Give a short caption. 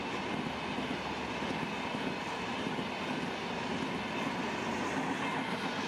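Humsafar Express passenger coaches running past at speed.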